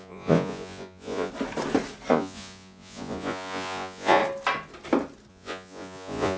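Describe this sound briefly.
Plastic wrapping rustling and cardboard box scraping as a plastic-wrapped toaster oven and its parts are lifted out of the box, with several sharp knocks and clatters of the parts against the box and table.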